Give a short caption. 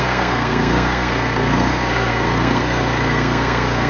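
Honda GX270-clone single-cylinder engine of a Champion generator running steadily on propane.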